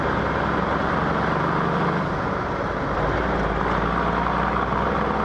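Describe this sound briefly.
Cummins 855 straight-six diesel of a 1952 Kenworth CD521 truck running under way through dual 7-inch exhaust stacks, with road noise.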